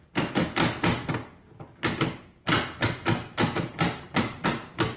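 The hand-cranked destination roll sign of a 1940s PCC streetcar, turned by hand to change the destination, clicking sharply about three times a second. The clicking pauses briefly about one and a half seconds in, then picks up again.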